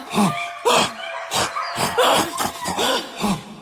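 A man's voice making a rapid series of short, breathy, wordless outbursts, each falling in pitch, laughter-like or sob-like cries, with a faint steady tone underneath that fades near the end.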